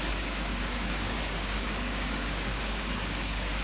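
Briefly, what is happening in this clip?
Automatic polishing machine running steadily, its cloth buffing wheel spinning against a metal workpiece, with a constant low hum.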